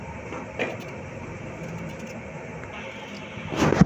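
Kitchen knife cutting slices from a peeled raw potato held in the hand, the slices dropping onto a plastic tray. There is one sharp click about a second in, and a quick run of loud knocks and clatter near the end, over a steady background hum.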